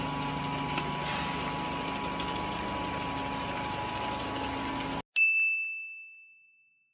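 Labeling machine running with a steady hum and small scattered clicks, which cuts off suddenly about four and a half seconds in. Then a single bright chime rings out and fades away over about a second and a half.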